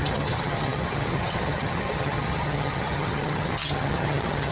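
Hands shaping crab cake mixture, with faint handling sounds over room noise. There are two light taps, a faint one under one and a half seconds in and a clearer one about three and a half seconds in as a patty is set on a paper plate, and a low hum comes in near the end.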